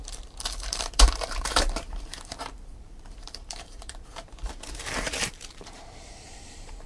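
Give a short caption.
Foil trading-card pack wrappers (2016 Panini Select Football) being torn open and crumpled by hand, crinkling and tearing in irregular bursts, with the cards handled in between.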